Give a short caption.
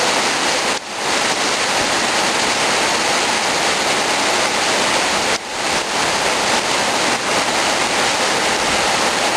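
Steady rain falling on the wet yard and patio, an even hiss with no pitch, dipping briefly a few times.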